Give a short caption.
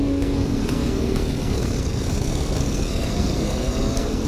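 Husaberg FE 550 single-cylinder four-stroke supermoto engine running under way.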